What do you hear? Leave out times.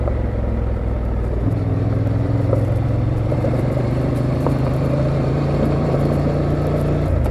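Exhaust and engine of a 2023 Honda XL750 Transalp's 755 cc parallel-twin running under way.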